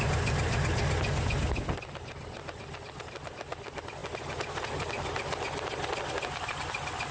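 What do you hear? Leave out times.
Heavy truck's diesel engine and exhaust running loud.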